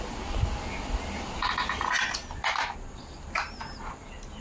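A few faint clicks and taps of a 1:24 diecast Mercedes-Benz S-Class model being handled in the hands as its hinged front door is opened.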